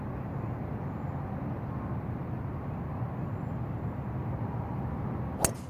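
A golf club striking a ball once, a single sharp crack about three-quarters of the way through, over a steady low rumble.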